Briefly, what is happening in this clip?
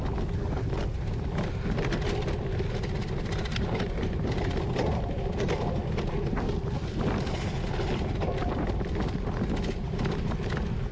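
Steady wind buffeting the microphone of a cyclocross bike moving at race speed, with many short rattles and knocks from the bike over rough ground.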